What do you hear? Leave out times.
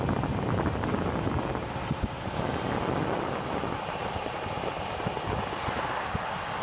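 Highway traffic passing: a continuous tyre and engine rumble from cars and trucks.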